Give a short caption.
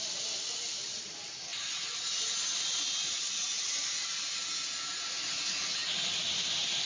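LG-FC1000-1530 laser cutting machine cutting steel plate.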